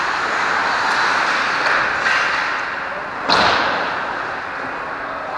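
Ice hockey game sound: a steady scraping hiss of skates on the ice, with one sharp crack of a hit, the loudest sound, a little past halfway through.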